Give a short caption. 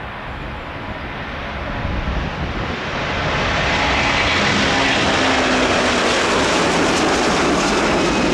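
Jet airliner passing close.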